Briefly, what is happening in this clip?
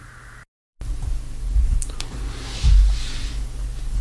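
A few sparse computer mouse clicks over a low, steady hum of room and microphone noise.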